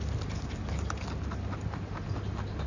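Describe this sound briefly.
Rabbit chewing fresh parsley and leafy greens: a faint, rapid run of small crunching clicks over a low steady hum.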